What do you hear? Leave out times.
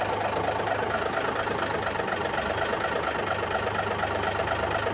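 1950s Euclid off-road truck's engine running steadily as the truck drives slowly, after sitting for over ten years.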